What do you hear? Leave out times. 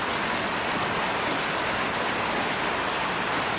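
Steady rain: an even hiss with fine scattered patter of drops.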